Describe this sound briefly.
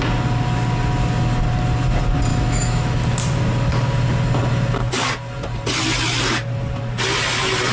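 A cordless ratchet running in short bursts, driving the 10 mm fasteners of a mud guard on a UTV fender.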